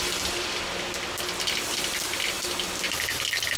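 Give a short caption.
Hot oil in an iron karahi crackling and sizzling as battered fritters deep-fry.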